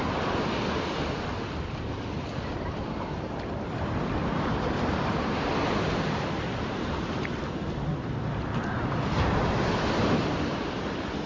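Ocean surf breaking on the beach, a steady rush that swells and fades every few seconds, with wind buffeting the microphone.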